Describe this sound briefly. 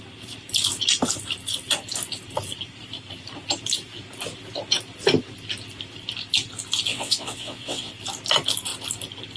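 Wet eating sounds: fingers squishing and mixing rice with curry, with many short, sharp, sticky clicks and smacks.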